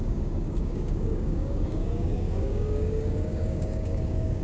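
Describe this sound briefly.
Steady low engine rumble of a vehicle running.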